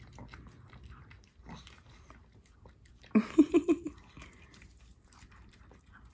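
A Pomeranian puppy licking and lapping ice cream from a paper cup: faint wet smacking clicks. A short burst of voice comes about three seconds in.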